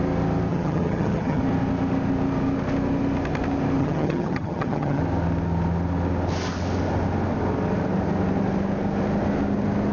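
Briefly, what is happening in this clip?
Detroit Diesel 8V71 two-stroke V8 of a 1972 Flxible New Look bus running steadily under way, heard from inside the bus along with road rumble; its pitch shifts a few times as it drives.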